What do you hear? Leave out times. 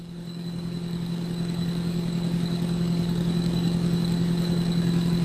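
Steady low electrical hum on a recorded telephone line, with faint high whines above it, growing slowly louder.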